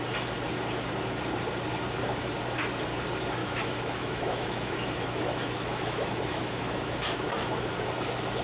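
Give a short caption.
Aquarium gravel vacuum siphoning water from a tank into a bucket.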